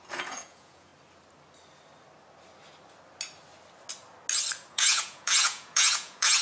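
A file skating across the edge of a freshly oil-quenched steel knife blade: one scrape about half a second in, then seven quick strokes at roughly two a second. The file slides without biting, the sign that the quench has hardened the steel.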